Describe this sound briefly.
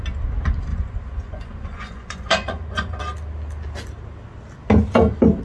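Scattered small clicks and knocks of metal parts being handled on a core drill's diamond core bit.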